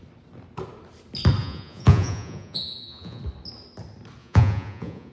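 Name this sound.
basketball bounce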